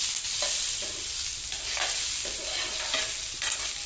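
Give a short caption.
Chopped onions sizzling in hot oil in a non-stick frying pan, with a spatula scraping and stirring through them at irregular intervals.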